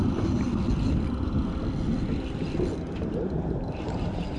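Wind buffeting the microphone in a low, uneven rumble.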